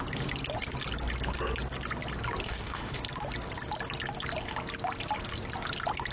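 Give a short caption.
Water falling from a PVC pipe outlet into a small garden pond, trickling and splashing steadily with many small splashes.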